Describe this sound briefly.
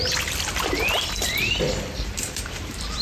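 Water sloshing and splashing with scattered clicks and knocks, as stems are handled in shallow water, while birds give short rising chirps at intervals throughout.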